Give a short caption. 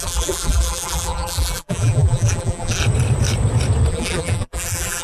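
Charcoal and chalk rubbing and scraping on a concrete road surface, a steady scratchy rasp broken off abruptly several times by cuts.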